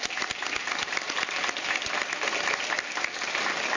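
Audience of schoolchildren applauding, dense steady clapping.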